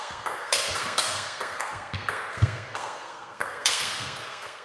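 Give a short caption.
Table tennis ball clicking back and forth off the bats and the table in two rallies.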